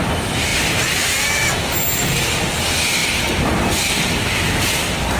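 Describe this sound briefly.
A power tool running in several bursts with short pauses, with a few brief high squeaks, as parts are taken apart.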